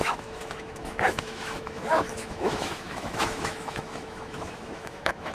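Tent fabric rustling and knocking as an awning sidewall is fed by hand into the groove of the awning's aluminium rail, in short scattered sounds about once a second over a faint steady hum.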